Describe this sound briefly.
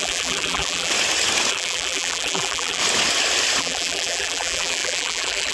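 Steady churning and splashing of water from a dense mass of fish feeding at the pond surface.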